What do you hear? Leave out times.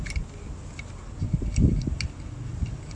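A screwdriver working the screws of the aluminium cover plate on an 80cc motorized bicycle engine: small metallic ticks and scrapes over low handling thumps.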